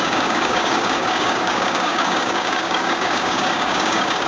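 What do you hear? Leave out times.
SXA55 CNC H-beam bevelling machine running, its milling head working along the edge of a steel beam's flange. The machining noise is steady and unbroken.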